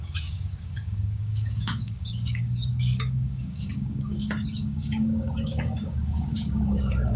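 Outdoor yard ambience: scattered short chirps and ticks over a low steady hum, with a vehicle's noise rising near the end.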